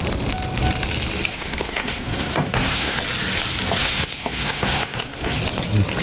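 A tempering of mustard seeds, lentils, dried red chillies, curry leaves and garlic sizzling in hot ghee in a metal kadai, stirred with a wooden spatula that knocks now and then on the pan.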